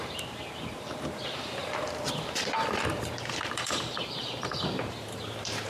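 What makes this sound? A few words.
window latch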